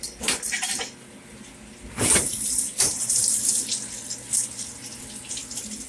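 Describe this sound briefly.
Water running and splashing inside a wet stainless-steel machine with a foaming tank, over a steady machine hum.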